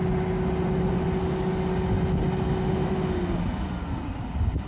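New Holland 5620 CRD tractor's common-rail diesel engine running under load while pulling a cultivator. The steady drone fades after about three and a half seconds, and a single thump comes near the end.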